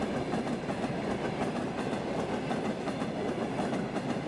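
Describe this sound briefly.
ChME3 diesel-electric shunting locomotive's six-cylinder diesel engine running under load with a deep rumble as it approaches and passes, growing louder.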